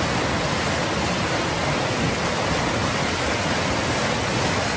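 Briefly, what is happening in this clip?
Muddy flash-flood torrent rushing over the ground: a steady, unbroken rush of water.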